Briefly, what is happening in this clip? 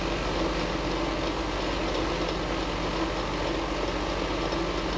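Polishing machine running at high speed, its new rouge-charged buffer wheel polishing a combination-lock dial ring.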